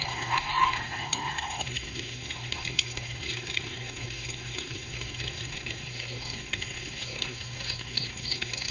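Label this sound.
rooster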